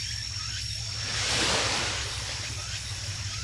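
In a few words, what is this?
insects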